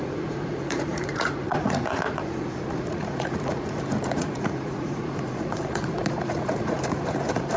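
A thin stick stirring glue and borax activator into slime in a clear plastic tub, clicking and tapping against the plastic, with a quick cluster of louder clicks about one and a half to two and a half seconds in and lighter ticks after, over a steady low hum.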